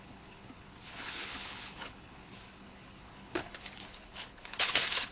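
A wire cooling rack is set down on a stainless steel counter: a sharp click, then a cluster of metallic clicks and rattles about four and a half seconds in, the loudest part. Parchment paper rustles, over a steady low hum.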